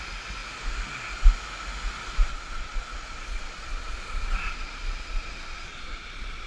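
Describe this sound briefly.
Shallow creek water rushing steadily over smooth granite slabs, with a few dull low thumps.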